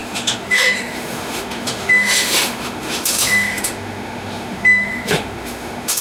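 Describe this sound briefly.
Metal baking sheets and oven racks clicking and clanking as the trays of macaron shells are slid out of the oven.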